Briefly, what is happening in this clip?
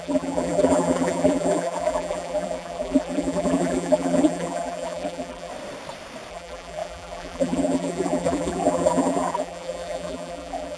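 Scuba diver breathing through a regulator, heard underwater.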